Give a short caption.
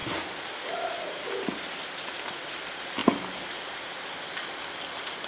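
A hand squeezing and kneading shredded young jackfruit in a plastic bowl: a soft, crackly, wet pattering.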